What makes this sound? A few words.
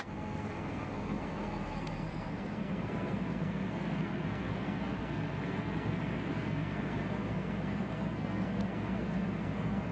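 tractor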